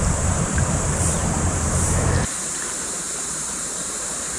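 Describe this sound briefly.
Steady high-pitched insect chorus, with a couple of short bird calls.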